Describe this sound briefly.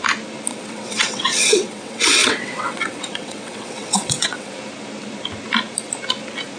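Computer keyboard keys and mouse buttons clicking at irregular intervals as a 3D model is edited.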